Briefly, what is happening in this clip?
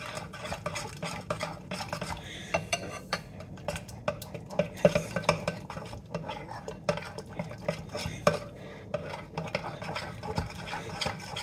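Spoon scraping and stirring in a bowl of batter, with a steady, irregular run of small clinks and scrapes and a couple of brief pauses.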